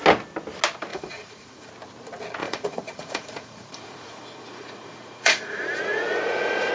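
Clicks and knocks of the Creality CR10S 3D printer's control box being handled, then a sharp click of the power switch about five seconds in, after which its newly replaced 12 V cooling fans spin up, rising in pitch and settling into a steady whirr.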